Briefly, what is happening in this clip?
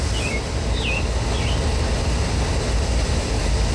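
Backyard ambience: a steady low background rumble with a handful of short, scattered bird chirps.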